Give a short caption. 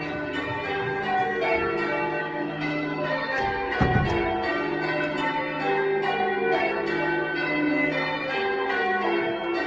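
Bells ringing: many overlapping tones that ring on and die away.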